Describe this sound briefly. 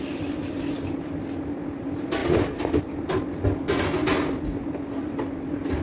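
Metal knife and cake server clicking and clinking against a wooden cake board and a ceramic plate as a slice of chocolate cake is cut and lifted out: a string of irregular sharp knocks over a steady low hum.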